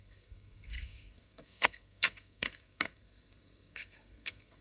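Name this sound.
knocking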